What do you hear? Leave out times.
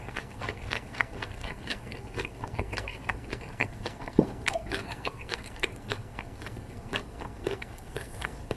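Close-miked eating of malatang.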